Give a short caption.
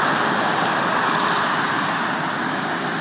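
Road traffic on a highway: vehicles pass one after another, the tyre and engine noise swelling and fading.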